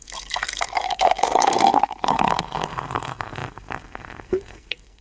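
Liquid pouring and splashing, loudest over the first two seconds and then fading away, with two short clicks near the end.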